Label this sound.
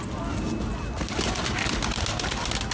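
pigeon wings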